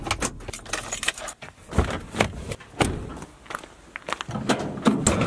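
Clinks, clicks and knocks of gear being handled and set down on a pickup's bed cover, with a plastic bag rustling near the end.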